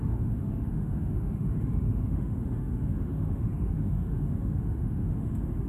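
Steady low rumble inside a jet airliner's cabin during the descent to land, the plane's engine and airflow noise heard through the cabin.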